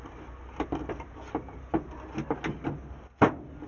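Metal parts of a car starter motor clicking and knocking irregularly as they are handled and fitted together, with one sharper knock about three and a half seconds in.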